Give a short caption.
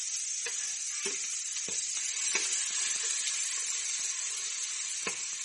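Burger patties sizzling steadily on a flat griddle, with scattered sharp clicks and scrapes of a metal spatula turning them.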